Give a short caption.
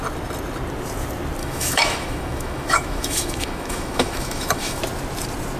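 Light metallic clicks and clinks of a fan clutch wrench working on the VANOS solenoid as it is tightened, scattered and irregular.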